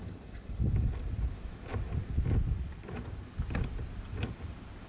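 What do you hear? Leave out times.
Scattered clicks and knocks of hands and a tool working at a car battery's terminals and charger leads, with irregular low rumbles from handling or wind on the microphone.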